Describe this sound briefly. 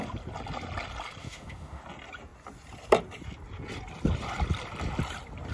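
Water sloshing and splashing around a capsized Rebel Ilaga kayak as the paddler rolls it back upright.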